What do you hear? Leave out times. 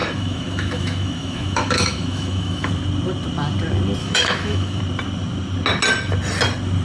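Dishes and utensils clinking as they are handled on a kitchen counter: a scatter of sharp clinks, several in quick pairs, over a steady low hum.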